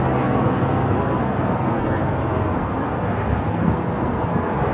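Steady outdoor city ambience: an even, low rumble like distant traffic, with a faint low hum that fades about halfway through.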